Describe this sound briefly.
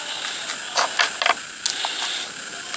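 Blue glitter slime pressed and poked with fingers, giving sharp little clicking pops from trapped air, in quick runs.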